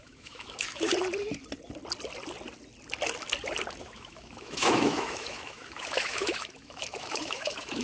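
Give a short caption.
Splashing and sloshing of shallow muddy water as a man wades and works a bamboo polo basket trap, groping under it for fish. The water noise comes in irregular surges.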